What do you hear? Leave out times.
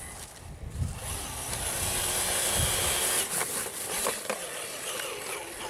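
Traxxas TRX-4 electric RC crawler on a 3S LiPo driving through soft, slushy snow and mud: electric motor and drivetrain whine with spinning tyres, with low thumps on the microphone.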